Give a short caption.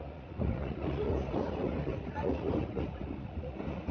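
Mumbai suburban electric local train on the move, heard from inside a coach.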